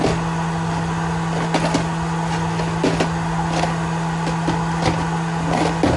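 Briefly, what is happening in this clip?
Scattered light clicks and knocks of small hardware and plastic containers being handled while rummaging for a part, over a steady low hum.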